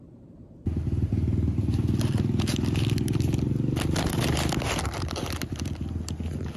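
A paper takeaway bag crinkling and rustling as a hand handles it, over the steady low running of a vehicle engine. The sound starts suddenly about a second in, and the crinkling is densest in the middle.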